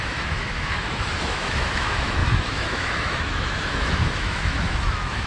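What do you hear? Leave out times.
Wind buffeting the microphone in uneven gusts over a steady rush of lake waves.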